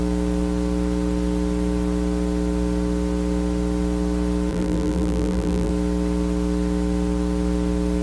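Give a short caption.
A steady, faint electrical mains hum: a low buzz of several fixed tones that does not change, with no other sound.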